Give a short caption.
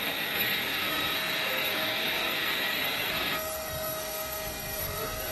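Aircraft turbine running steadily on a flight line: a constant whine of several steady tones over a rushing roar.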